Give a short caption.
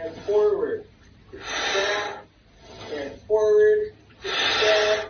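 A man's heavy breathing while straining through one-arm dumbbell kickbacks.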